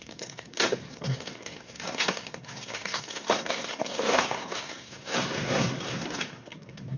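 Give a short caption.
Plastic packaging of a new pack of card top loaders being torn open and crinkled by hand, irregular rustling broken by a few sharp clicks.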